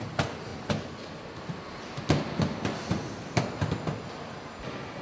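Assembly-line noise around a van's front end: a steady factory hum with a string of sharp clicks and knocks from plastic body parts being pressed and fitted, the loudest about two seconds in.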